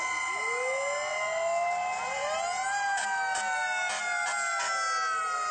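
Several fire truck sirens wailing at once, their pitches rising and falling out of step over steady held tones from other sirens. A quick run of sharp knocks comes through in the middle.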